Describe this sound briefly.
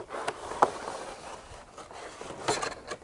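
Packaging handled by hand: a cardboard box being opened and paper inserts shuffled against a clear plastic tray. Irregular rustling and scraping.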